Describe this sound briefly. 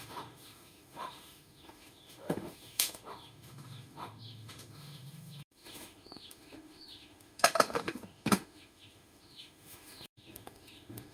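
Chickens making many short, falling peeps and clucks throughout. Over them come a few sharp knocks and clatters of corn cobs dropped into a metal cooking pot.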